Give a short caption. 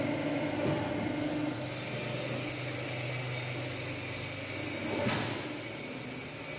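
Automatic roll-forming and hydraulic punching machine running: a steady machine hum.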